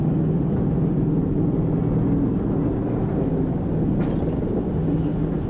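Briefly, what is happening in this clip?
Bobsled roller-coaster car being hauled up the lift hill: a steady mechanical rumble and clatter from the lift.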